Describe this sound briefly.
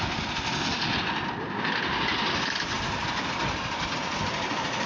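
Miniature live-steam locomotive running on the track, with a steady hiss of escaping steam.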